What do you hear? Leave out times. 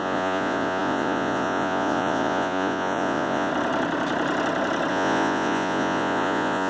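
Massey Ferguson 7250 DI tractor's 50 hp three-cylinder diesel engine running steadily at a constant speed.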